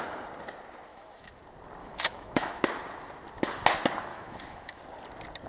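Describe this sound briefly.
Shotgun shots at varying distances, irregularly spaced.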